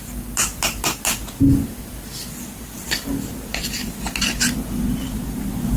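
Fingers and fingernails tapping and handling a small hollow pink plastic toy cabinet: four quick, sharp clicks about half a second in, a soft low knock just after, then a few fainter clicks.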